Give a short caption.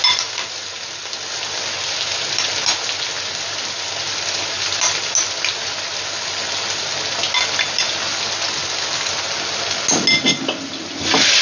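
Onion-tomato masala sizzling in a nonstick wok, with a few taps of a wooden spatula on the pan.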